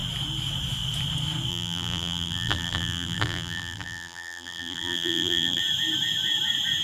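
Tropical forest insects droning steadily at a high pitch; about two and a half seconds in, a fast, even run of chirps, roughly five a second, starts up and keeps going.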